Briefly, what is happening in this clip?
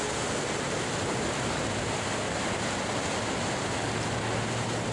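Ocean waves and surf washing, a steady unbroken rush of water noise.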